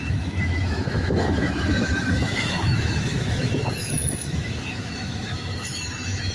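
Double-stack intermodal well cars rolling past: steel wheels rumbling along the rail, with thin high-pitched wheel squeal coming and going and a few short knocks in the first half.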